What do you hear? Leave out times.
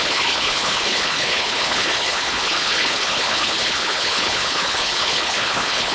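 Hovering helicopter heard from its open cabin door: loud, steady, hiss-like rotor and wind noise with a faint steady whine running through it.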